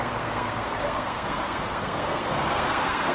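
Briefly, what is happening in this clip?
Road traffic passing a tram that stands at a stop, heard from inside the car: a steady wash of cars going by.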